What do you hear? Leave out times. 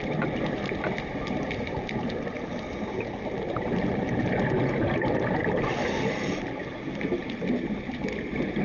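Muffled underwater sound through a GoPro dive housing.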